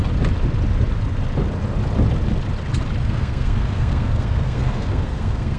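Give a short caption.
Small boat's outboard motor running steadily under way, a continuous low rumble with a few faint clicks over it.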